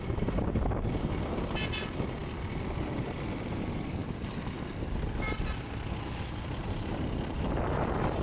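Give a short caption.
Wind rush and engine rumble from a motorcycle on the move, with two short horn toots.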